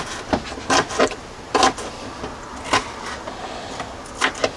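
Kitchen knife tapping and scraping on an onion against a cutting board in about eight light, irregular strokes. The blade is held upside down, so the blunt back fails to cut.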